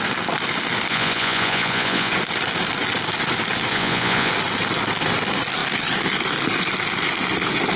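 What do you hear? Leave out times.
Wood-frame building under construction burning fully involved: a steady rushing crackle with scattered sharp pops and snaps.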